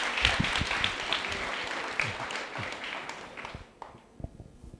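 Audience applauding, the clapping fading away and dying out about four seconds in.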